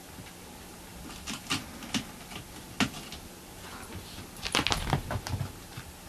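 Cats padding over foam floor mats and pawing at a cushion: faint, scattered taps and scrapes, busiest about four and a half seconds in.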